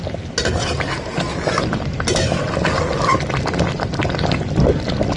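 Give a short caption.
Long metal spoon stirring chicken pieces in thick gravy in a large metal karahi, scraping the pan with irregular clinks against its side, a few of them sharper.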